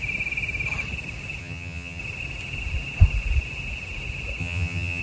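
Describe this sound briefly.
Crickets trilling.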